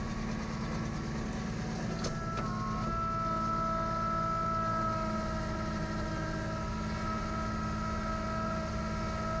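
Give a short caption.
Kubota B2650 compact tractor's three-cylinder diesel engine running steadily while driving its front snowblower.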